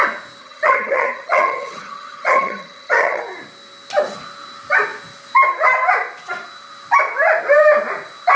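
Doberman barking repeatedly at a vacuum cleaner hose that she is lunging at and biting. The barks come in a steady series, about one a second at first, then in quicker, tighter runs from about five and a half seconds in.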